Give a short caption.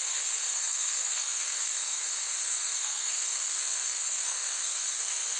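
Steady, high-pitched chorus of insects such as crickets, an unbroken shrill trill that holds at an even level throughout.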